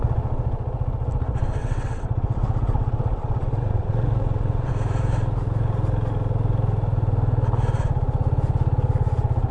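Yamaha FZ25's single-cylinder engine running at low speed over a rough dirt track, its note shifting about four seconds in. Three brief bursts of hissing noise cut in over it.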